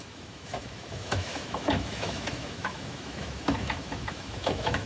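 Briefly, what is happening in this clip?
Hand-cranked die-cutting machine being turned to roll a scalloped die and card through its rollers: a run of irregular clicks and knocks.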